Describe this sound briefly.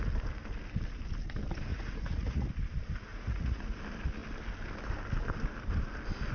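Mountain bike ridden fast down a rough dirt trail: wind buffeting the microphone over the rumble and rattle of tyres and suspension on roots and rocks.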